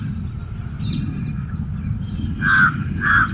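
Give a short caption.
A bird calling outdoors.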